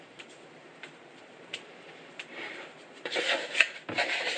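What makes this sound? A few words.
spatula scraping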